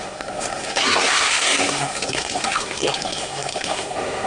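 Water splashing, loudest about a second in, then trickling and dripping with small knocks as it dies away over the next few seconds.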